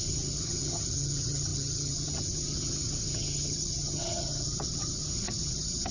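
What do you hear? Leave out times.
A steady high-pitched drone of insects, with scattered sharp clicks and knocks.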